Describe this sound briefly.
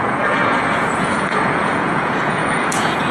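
Steady outdoor ambient noise of a city park, a continuous hiss-like background.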